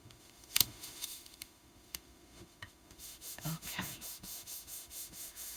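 Fingers rubbing a paper sticker down onto a planner page: a sharp tap about half a second in, then a run of quick, light scratchy rubbing strokes, several a second, from about halfway through.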